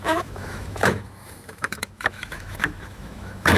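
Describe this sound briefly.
Irregular sharp clicks and knocks of plastic car trim and its clips being prised and handled, with three louder cracks spread through.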